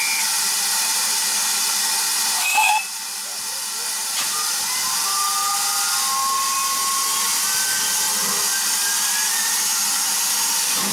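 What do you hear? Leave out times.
Steam locomotive, GWR 4575 class 2-6-2 tank engine No. 5542, hissing steam at a standstill.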